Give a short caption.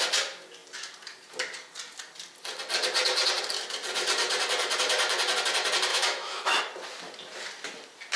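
Folded sandpaper rubbed by hand in quick back-and-forth strokes on the coped end of primed MDF base trim, cleaning up the cut. It goes in several passes with short pauses between them.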